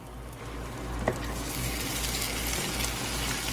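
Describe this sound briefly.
Eggs frying in a skillet, a steady sizzle.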